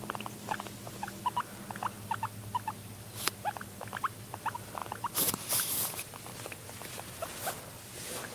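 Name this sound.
guinea pig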